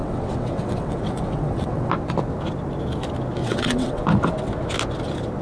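Rubber bands being stretched and let snap around glued wooden strips to clamp them, with the strips tapping on the bench: a handful of sharp snaps and taps beginning about two seconds in, with faint scratching between them.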